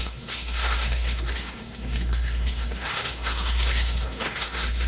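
Plastic zip-top bag filled with raw omelet mixture rustling and crinkling irregularly as it is squeezed and handled.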